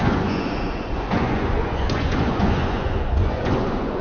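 Squash rally: about five sharp hits as the ball is struck by rackets and bounces off the court walls, with short squeaks of shoes on the wooden floor in between.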